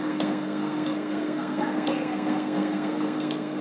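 A few faint computer mouse clicks, two of them in quick succession near the end, over a steady low electrical hum.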